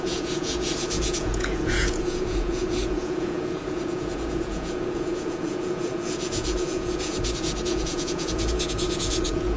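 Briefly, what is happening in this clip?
A foam sponge blending tool rubbing black soft pastel into PastelMat paper in quick back-and-forth strokes, a faint scratchy rubbing with a couple of brief pauses, over a low steady hum.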